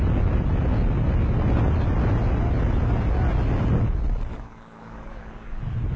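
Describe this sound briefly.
Steady, loud drone of a small jump plane's engine and propeller heard inside the cabin, with a strong low hum.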